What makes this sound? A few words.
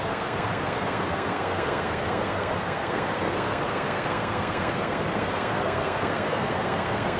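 waterfall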